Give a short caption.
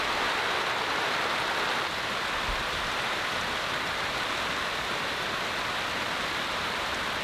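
Heavy downpour.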